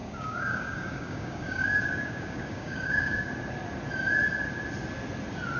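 A bird whistling the same clear note five times, about once every second and a bit, each note stepping up slightly in pitch. A steady background hiss runs underneath.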